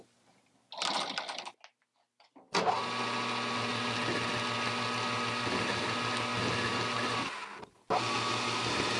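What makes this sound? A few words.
lathe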